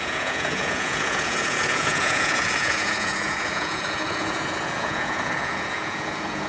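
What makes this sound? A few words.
model train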